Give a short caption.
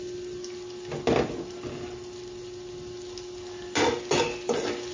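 Sliced onions sizzling in hot cooking oil in a nonstick pan, with a spatula repeatedly scraping and tapping the pan as they are stirred.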